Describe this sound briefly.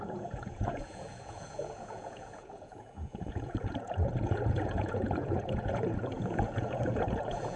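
Scuba regulator breathing heard underwater.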